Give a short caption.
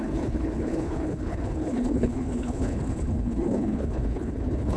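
Wind rushing over the camera microphone of a moving bicycle, a loud, steady low rumble with no change in pitch.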